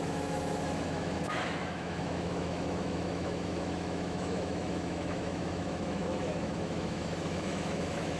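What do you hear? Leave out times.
A duplex lock forming machine running steadily, its electric motor and forming rolls humming and rattling as a sheet-metal edge is rolled into a duplex lock.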